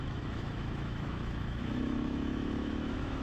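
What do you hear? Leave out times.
KTM 520 dirt bike's single-cylinder four-stroke engine running under way, its note shifting up and down several times.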